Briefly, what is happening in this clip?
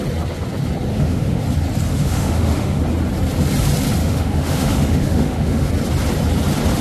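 Outboard engines of center-console boats running at speed, a steady low drone, with the rush and splash of their hulls through choppy water.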